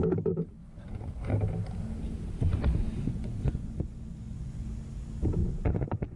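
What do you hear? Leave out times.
A largemouth bass splashing at the side of a kayak as it is landed, with knocks of handling against the hull, in three bursts. A steady low hum runs underneath.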